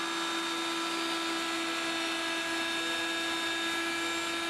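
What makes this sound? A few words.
sanding block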